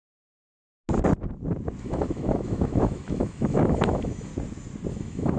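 Wind buffeting the microphone: a loud, gusty low rumble that cuts in abruptly about half a second in, with a few small clicks.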